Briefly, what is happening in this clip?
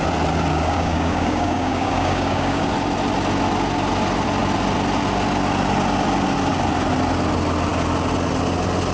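Tractor engine running steadily under load, belt-driving an Al-Shehbaz wheat thresher whose spinning drum and fan add a continuous mechanical whir as wheat straw is threshed.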